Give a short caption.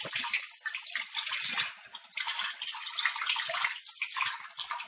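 Water running from a bathroom sink tap and splashing over an arm and hands as they are rubbed and rinsed, a steady hiss with small rises and dips as the arm moves in the stream.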